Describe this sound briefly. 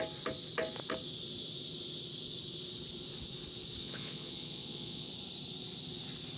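Steady, high-pitched insect chorus, as of crickets.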